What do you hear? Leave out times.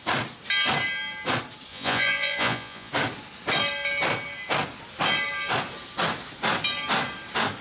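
Tweetsie Railroad's No. 12, a narrow-gauge Baldwin 4-6-0 steam locomotive, pulling away from a standing start.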